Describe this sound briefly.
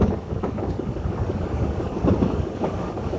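Welsh Highland Railway narrow-gauge train running along the track: a steady rumble with many small wheel clicks.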